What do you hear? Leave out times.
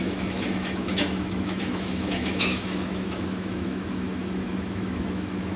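Stir-frying in a restaurant wok: food sizzling in bursts as it is tossed and stirred with a metal ladle and spatula, with a few sharp clinks of metal on the wok. A steady low hum of kitchen equipment runs underneath.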